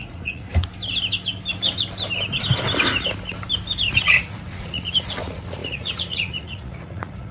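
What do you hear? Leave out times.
Young chicks peeping over and over in short high chirps, with occasional rustling of feathers and handling, over a steady low hum.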